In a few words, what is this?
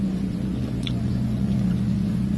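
rooster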